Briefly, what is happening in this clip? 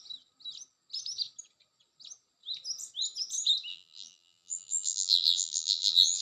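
Cinereous tits (gelatik batu) calling in repeated runs of quick, high chirps with pauses between.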